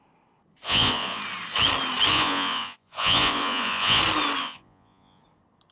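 Handheld electric tufting gun running in two bursts of about two seconds each, punching yarn into the rug backing, its motor pitch jumping up and sagging several times within each burst.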